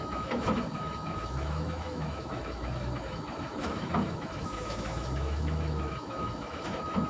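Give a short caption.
Wheel loader's diesel engine rising and falling as it works its bucket over a load of stone chips on a lorry, with a high steady whine that comes and goes and a few sharp knocks.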